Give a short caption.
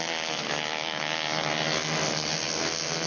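Several racing kart engines running hard at high revs as a group of karts goes past. Their pitch rises and falls as the drivers ease off and accelerate again.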